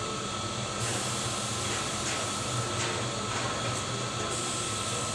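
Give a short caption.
Biomass gasifier running with its fuel gas burning as a large open flame in a brick burn chamber.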